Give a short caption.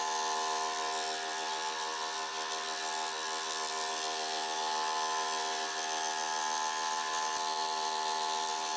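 Scroll saw running steadily, its blade cutting through a thick block of wood, giving an even, steady hum.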